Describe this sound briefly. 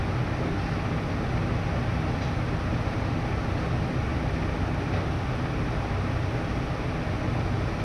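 Paint spray gun hissing steadily over a continuous motor hum, with a few short breaks where the spray stops.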